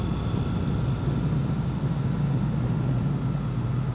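Triumph Bonneville T100's parallel-twin engine running steadily while the motorcycle cruises along a road, heard from the rider's onboard camera.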